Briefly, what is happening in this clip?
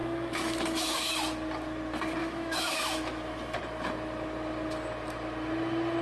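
Neuson 9002HV forestry harvester's diesel engine and hydraulics running steadily with a constant hum that rises a little in pitch under load a few times.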